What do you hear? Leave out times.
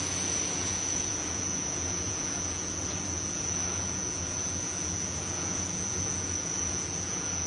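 Brush polishing and sanding machine running steadily: its motors hum under an even hiss from the rotating bristle brushes, with a thin steady high whine above.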